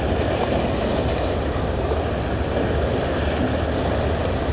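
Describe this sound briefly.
A boat engine running steadily, with water rushing and chopping alongside; a constant low drone with no change in pitch.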